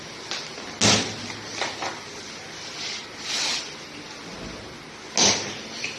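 Two sharp clacks from handling a foldable baby playpen's frame, one about half a second in and one past halfway, with a few lighter ticks and some fabric rustling in between.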